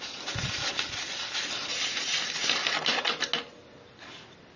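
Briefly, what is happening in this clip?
Metal bottom bracket tool parts handled against a bicycle frame's bottom bracket shell.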